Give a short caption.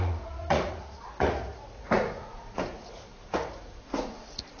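Footsteps on stairs in an echoing stairwell.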